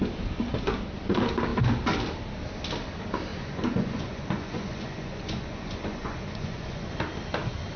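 Upturned plastic tub knocking and scraping on a tile floor as a puppy pushes it along with its head inside, in irregular light clicks and knocks. A burst of louder knocks comes about one to one and a half seconds in, then sparser taps.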